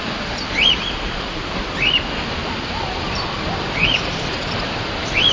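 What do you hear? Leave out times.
Waterfall rushing steadily down a rocky gorge.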